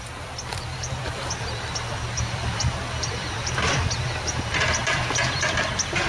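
Scrap-yard machinery working in the distance: a steady low engine drone, with sharp metal clanks and crunches of scrap coming in about two-thirds of the way through.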